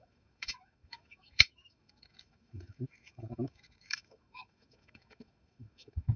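Sharp metallic clicks, the loudest about a second in, then a few soft knocks: a piston being handled and set against the bores of a bare four-cylinder engine block.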